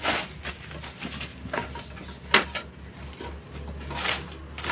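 Firewood sticks knocking and clacking as they are pushed and arranged in a wood-fired clay stove to get the fire burning. Several sharp clacks come scattered through it, the loudest a little past halfway.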